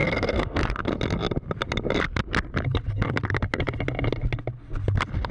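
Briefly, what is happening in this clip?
Wind rushing over the microphone in flight, with the Ozone Enzo 2 paraglider's canopy fabric flapping and crackling during a full stall.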